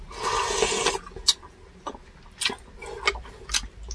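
A short slurp of pork nilaga broth from a wooden spoon, just under a second long, followed by scattered faint clicks of chewing and utensils.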